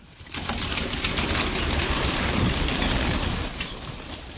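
Wings of a flock of domestic pigeons flapping close by as they fly low over the roof. It is a dense, fast fluttering that swells about half a second in and fades near the end.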